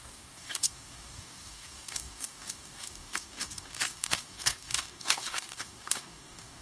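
Shallow pond water splashing in quick, irregular bursts, thickest between about two and six seconds in, as netted fish thrash and are worked free of a cast net.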